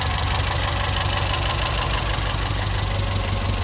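Citroën CX GTi Turbo 2's 2.5-litre turbocharged four-cylinder engine idling steadily.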